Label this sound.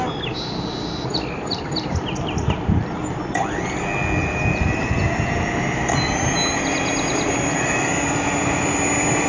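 hand mixer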